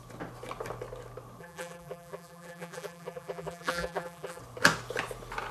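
Small plastic clicks and taps from handling a toy fire truck as a plastic fireman figure is pushed into its cab, with a couple of sharper clicks about four and a half seconds in and at the end.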